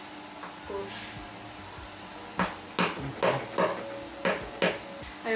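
A run of about six sharp clicks and knocks, starting about two and a half seconds in and lasting two seconds: a plastic spray-bottle cap working against the bridge pins of an acoustic guitar to pry them out.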